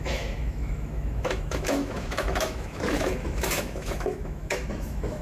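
Irregular clicks and knocks, bunched into quick runs, over a steady low hum.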